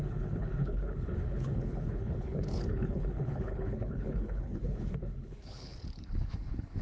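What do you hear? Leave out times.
Wind rumbling on the microphone aboard a Laser sailing dinghy under way, with water noise from the hull.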